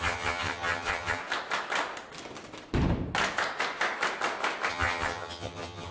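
A group of men clapping in a quick, even rhythm. About two and a half seconds in, heavy foot stomps on a wooden stage join the claps, and another round of stomps starts near the end.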